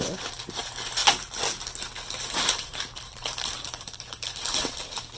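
Clear plastic bag crinkling in irregular bursts as hands pull it open.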